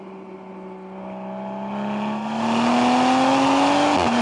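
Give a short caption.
The stock turbocharged B58 inline-six of a 2021 Toyota Supra 3.0 accelerating hard.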